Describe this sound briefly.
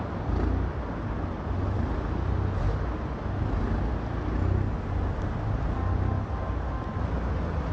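Diesel engines of heavy lorries idling and creeping forward in a slow queue, a deep steady rumble, led by a classic Seddon lorry.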